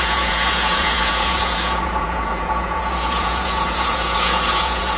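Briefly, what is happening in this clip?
Sandpaper pressed by hand against a wooden pen blank spinning on a lathe mandrel: a steady hiss over the lathe's motor hum.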